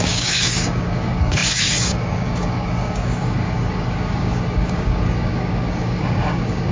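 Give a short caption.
A pointed metal tool scraping the silver latex coating off a paper scratch-off lottery ticket in many short, rapid strokes.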